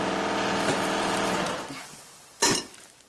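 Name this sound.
impact wrench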